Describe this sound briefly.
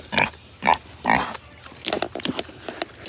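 Pigs grunting while they eat grass, with many short sharp clicks of chewing and smacking between the grunts.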